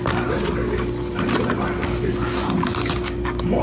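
Metal fork stirring and scraping flour and baby oil in a plastic container, a run of light, irregular clicks and taps. A faint steady hum sits underneath.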